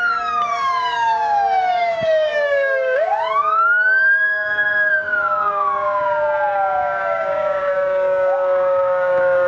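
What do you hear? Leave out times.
Sirens of a procession of fire engines and an ambulance, several at once. Wailing tones rise and fall over one another.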